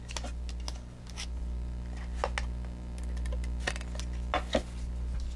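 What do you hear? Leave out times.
Paper-crafting handling sounds: a handful of scattered sharp clicks and light rustles as paper strips are handled and a tape runner lays adhesive, over a low steady hum.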